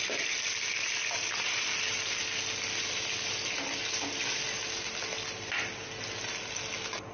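Marinated fish pieces shallow-frying in hot oil, a steady sizzle as the pieces are turned and lifted out with a slotted spoon. There are light scrapes and one sharp tap about three-quarters of the way through, and the sizzle eases off, then cuts off suddenly near the end.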